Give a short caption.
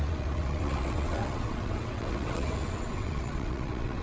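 2007 Orion VII diesel city bus idling at the curb.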